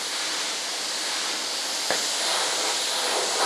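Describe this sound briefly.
Compressed-air paint spray gun hissing steadily as it sprays paint.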